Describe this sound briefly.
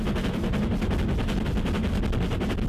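GWR small prairie tank 5521 (L.150), a 2-6-2T, working hard as a banking engine close behind a goods train: a rapid, steady stream of exhaust beats over the running noise of the moving train.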